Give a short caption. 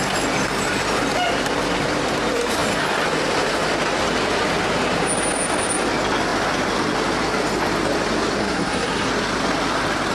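Urban street traffic: a steady mix of motor vehicle engines and street noise with indistinct voices, changing abruptly at several cuts between shots.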